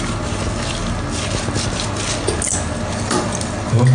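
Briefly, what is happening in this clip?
Wet hands rubbing a soapy baby monkey over a stainless steel sink: soft squelching, with scattered drips and small splashes of water.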